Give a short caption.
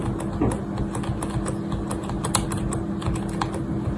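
Computer keyboard typing in irregular runs of quick clicks over a steady low hum.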